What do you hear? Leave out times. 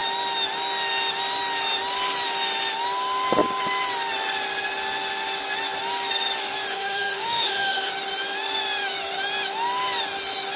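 Small electric rotary tool running with a wire brush wheel scouring a cast aluminium planer part. The motor's whine dips in pitch again and again as the wheel is pressed onto the metal, over a scratchy hiss.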